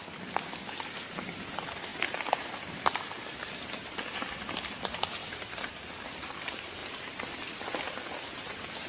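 Light rain falling and dripping in the forest, an even patter with scattered small clicks of drops. A steady high-pitched whine comes in about seven seconds in.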